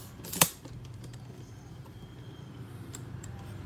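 A sharp click about half a second in, after a softer one at the very start, then a steady low hum with a few faint ticks.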